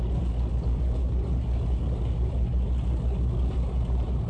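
Steady low rumble of a moving car's engine and tyres on a wet road, heard from inside the cabin.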